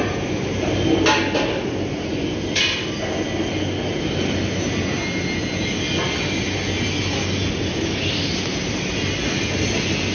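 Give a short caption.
Steel fabrication shop din.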